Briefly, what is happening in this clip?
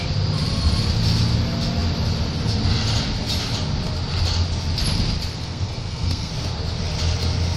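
A car driving, with a steady low engine and road rumble and scattered small knocks and rattles.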